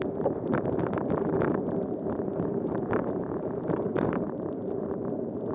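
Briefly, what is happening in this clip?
Bicycle riding on a rain-wet road, heard through a rain-spattered bike-mounted camera: a steady muffled rush of wind and wet tyre noise with a low hum, dotted with scattered sharp taps.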